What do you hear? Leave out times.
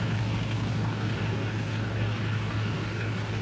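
Ilyushin Il-14's Shvetsov ASh-82T radial piston engine running during a ground run-up, the propeller turning.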